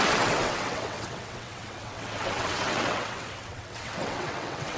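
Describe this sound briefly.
Small waves breaking and washing up on a sandy beach.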